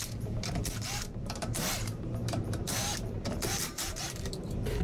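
Steel wheel nuts being undone on a Land Cruiser's rear wheel with a socket wrench and spun off by hand: irregular metal clicks and scrapes, with a few short squeaks.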